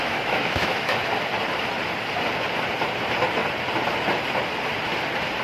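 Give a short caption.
Heavy rain falling steadily, a dense even wash of sound with scattered small drop impacts.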